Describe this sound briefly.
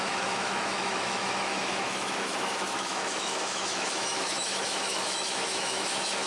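John Deere 336 small square baler working behind a John Deere 3020 tractor: a steady, loud mechanical clatter of the baler's pickup and drive over the tractor engine's steady hum.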